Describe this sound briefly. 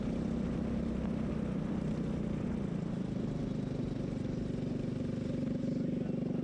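Onboard sound of a cadet go-kart's small single-cylinder engine running at speed under heavy wind rush. Its note holds fairly steady.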